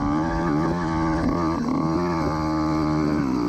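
Small petrol engine of a motorised bicycle running under load, its pitch rising and falling over and over as the throttle is worked, with wind buffeting the microphone.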